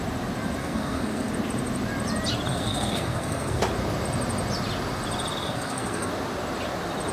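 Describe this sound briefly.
Outdoor ambience of insects chirping in short, repeated high trills, with a few sharp bird chirps.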